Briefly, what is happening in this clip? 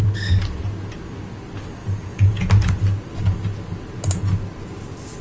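Typing on a computer keyboard.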